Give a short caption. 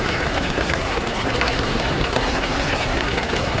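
Fountain water splashing and pouring steadily into its basin.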